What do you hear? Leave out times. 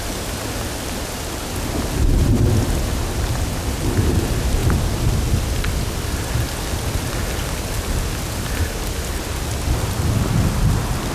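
Steady rain with rolling thunder.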